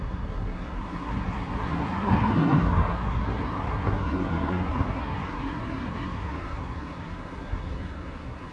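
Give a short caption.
A car driving past on the road.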